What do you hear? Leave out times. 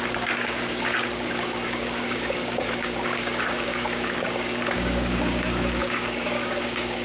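Steady hissing room noise with scattered small clicks and rustles of objects being handled and set down.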